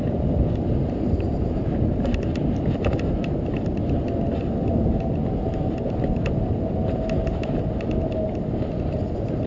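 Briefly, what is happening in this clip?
Fat bike riding through snow: a steady low rumble of the wide tyres and wind buffeting the microphone, with scattered clicks and rattles from the bike.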